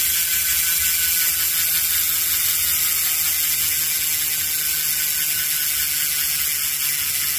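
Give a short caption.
Bicycle rear freehub ratcheting as the wheel spins freely, the pawls clicking in a fast buzz that slowly drops in pitch as the wheel slows.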